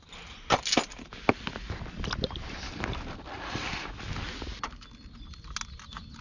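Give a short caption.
Camping gear being handled and packed: irregular rustling and clattering.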